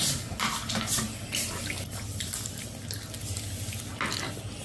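A small child eating soup with a spoon: faint wet mouth and chewing sounds, with a few small clicks of the spoon, the clearest about four seconds in as it scoops in the bowl.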